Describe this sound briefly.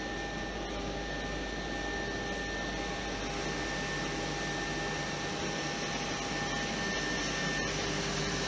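JAZARI CNC PUR edgebanding machine running, a steady rushing noise with two high whining tones held throughout.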